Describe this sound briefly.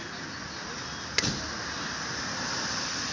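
A passing road vehicle.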